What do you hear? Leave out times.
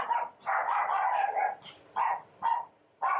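A dog barking over and over in quick runs of short, sharp barks, with brief pauses between the runs.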